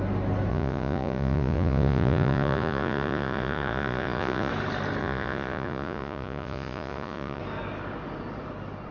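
A river boat's engine running with a steady low hum, revving up about a second in, then easing off and fading over the last few seconds.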